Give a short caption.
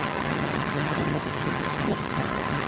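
Airliner jet engines running on the apron.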